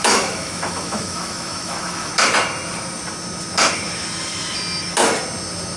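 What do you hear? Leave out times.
Alvarado MSTX stainless steel full-height turnstile clacking as people pass through one after another.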